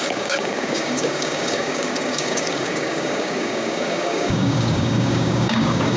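Cut vegetables handled in a stainless-steel bowl of water: a run of small clicks and drips, then, about five and a half seconds in, a single sharp clank as the steel bowl is set down on the cooktop. A low steady hum runs underneath from about four and a half seconds in.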